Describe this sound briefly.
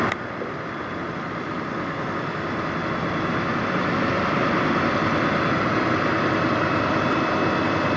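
Diesel engine of a Peterbilt semi truck running steadily at low speed.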